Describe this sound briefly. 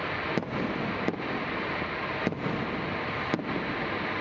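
Fireworks display: a continuous din of shells bursting.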